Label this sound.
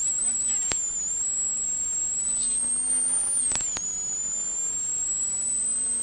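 car engine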